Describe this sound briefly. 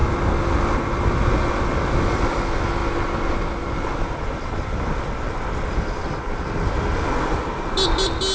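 Riding noise on a motorcycle: steady wind and engine rumble.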